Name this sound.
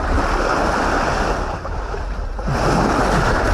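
waves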